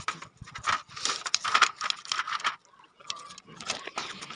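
Toothbrush bristles scrubbing a small motorcycle carburetor body: quick, irregular scratchy strokes, with a short pause about three seconds in.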